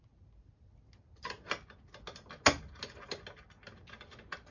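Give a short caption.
Wrench turning the nuts on 3/8-inch Grade 8 bolts through a steel roof-anchor plate and rafter: bursts of quick metallic clicking.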